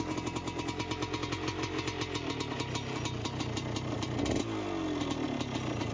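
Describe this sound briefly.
1979 Yamaha IT 250's two-stroke single-cylinder engine running as the bike is ridden.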